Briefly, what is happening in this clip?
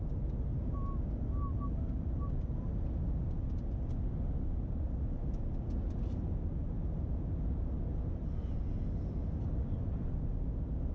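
Renault Trucks T-range lorry on the move, heard from inside the cab: a steady engine drone with road and tyre noise.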